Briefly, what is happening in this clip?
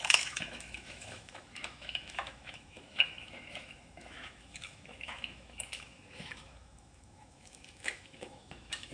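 Close-miked eating: biting and chewing of buttered seafood boil, a run of short sharp mouth clicks and smacks.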